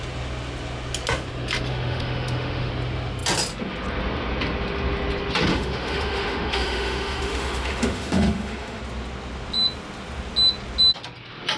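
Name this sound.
air fryer oven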